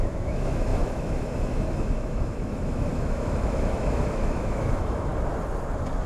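Kawasaki Ninja 650 parallel-twin engine running steadily while the bike is ridden at road speed, mixed with wind and road rush on the camera microphone. A faint high whine holds for a few seconds after about half a second in.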